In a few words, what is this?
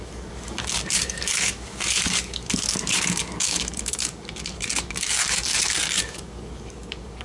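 gloves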